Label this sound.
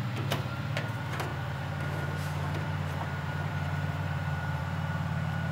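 hum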